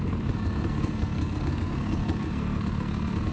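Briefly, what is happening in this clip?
Dirt bike engine running steadily, mostly at idle.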